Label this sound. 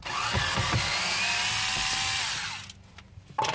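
electric screwdriver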